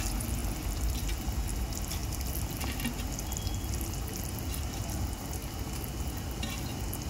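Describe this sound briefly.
Fried soybean kofta balls being dropped one by one into simmering gravy in a kadhai, giving scattered small plops and drips over a steady low rumble.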